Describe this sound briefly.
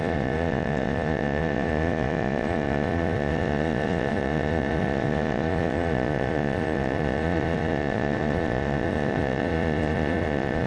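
Airbus A320-200 cabin noise in the climb after takeoff: a steady rumble of engines and airflow with a stack of steady engine tones over it.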